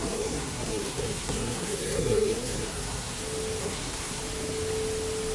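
Very soft piano notes held on the pedal, a few sustained tones dying away slowly, with a couple of faint new notes struck about one and a half seconds in.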